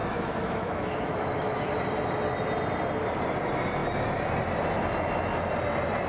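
A train running past at steady speed, a loud continuous rumble with a faint slowly shifting hum. Over it comes a regular run of sharp clicks about twice a second, like wheels passing over a rail joint.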